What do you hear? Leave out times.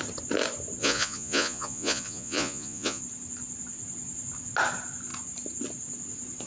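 Hard, half-roasted grey clay being crunched and snapped into pieces.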